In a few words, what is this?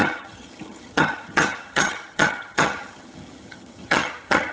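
soap mold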